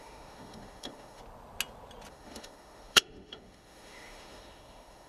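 A few sharp metallic clicks and clinks, the loudest about two and a half seconds in with a brief ring, as new brake pads are worked into a disc brake caliper.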